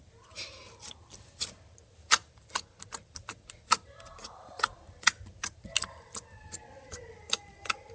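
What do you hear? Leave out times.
Glittery slime being poked, pressed and stretched by hand, giving off a scatter of sharp, irregular clicks and pops.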